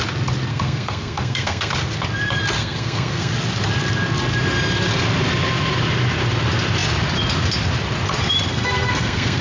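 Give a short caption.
A cleaver chopping crispy roast pork on a wooden board.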